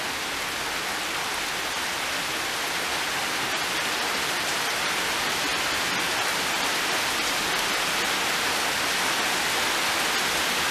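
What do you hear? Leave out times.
Heavy rain pouring steadily.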